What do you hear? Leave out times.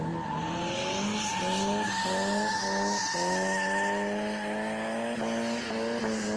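Car drifting, heard from inside the cabin: the tyres squeal steadily while the engine revs climb and drop back again and again.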